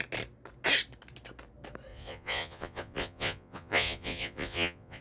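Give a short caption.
A boy beatboxing: a quick, uneven string of short, sharp hissing strokes, mixed with a few low mouth-made thumps.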